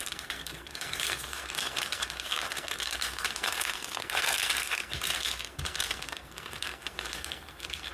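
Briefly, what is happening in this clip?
Wooden rolling pin rolling crumbly tart dough under parchment paper: the paper crinkles and crackles steadily with many small ticks as the dough is pressed flat.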